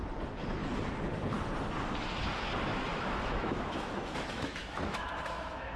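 Rumbling movement noise on a body-worn camera as the player walks quickly, with two sharp knocks a little after the middle and a faint steady hum from about five seconds in.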